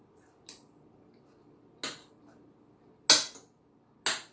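Metal fork and spoon clinking against a ceramic plate while eating: about five short, sharp clinks spread over a few seconds, the one in the middle the loudest.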